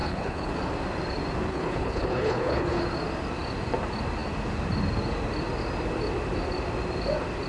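Crickets chirping in short, high-pitched pulses about twice a second, over a steady low background noise.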